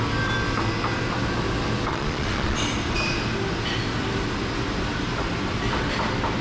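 Busy buffet restaurant ambience: a steady low hum with scattered light clinks of plates and utensils.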